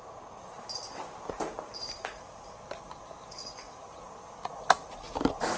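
Short high chirps, a few times about a second or two apart, with scattered sharp clicks and knocks; the loudest is a single sharp click about five seconds in.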